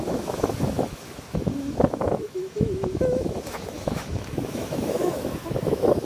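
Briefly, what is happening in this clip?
Wind buffeting the microphone over surf washing on the shore, with irregular thumps and handling knocks as someone runs across beach sand holding the camera.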